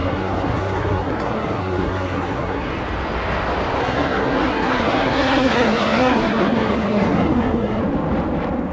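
A rushing roar that swells to its loudest about five and a half seconds in, its pitch sinking as it fades, then drops away near the end.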